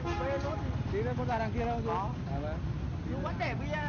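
People talking, with a laugh near the end, over a steady low background rumble.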